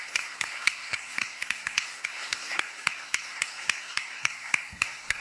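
Small audience clapping by hand: sharp, uneven claps, several a second.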